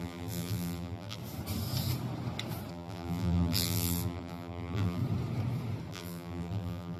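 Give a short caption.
Automatic paint spraying machine at work.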